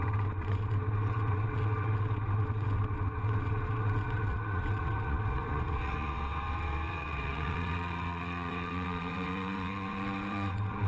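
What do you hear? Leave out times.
Mazda RX-7 FD3S's twin-turbo 13B rotary engine at full track speed, heard inside the cabin.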